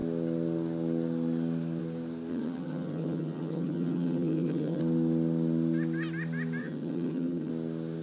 Vassar College, Raymond Avenue, Poughkeepsie, NY, USA - Vassar Farm 1:15 p.m., 2-22-15, sunny afternoon after fresh snowfall
Vassar Farm, snowshoing on a sunny afternoon after fresh snowfall: Plane Birds Cars Voices